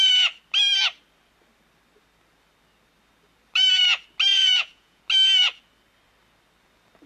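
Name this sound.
blue jay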